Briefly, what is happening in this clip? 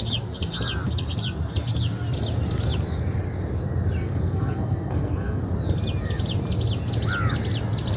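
Birds calling.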